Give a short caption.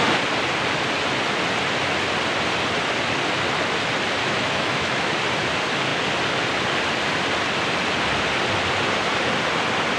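Steady rush of water from a small waterfall and the cascades of a rocky stream.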